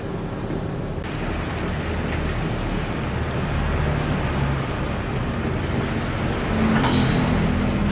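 Water boiling hard in a shallow pan under a bamboo steamer: a steady bubbling hiss. A brief high chirp sounds about six and a half seconds in, followed by a single sharp click.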